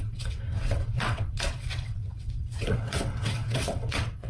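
Tarot cards being handled and shuffled: a few short, sharp card snaps and flicks at uneven intervals, over a low steady hum.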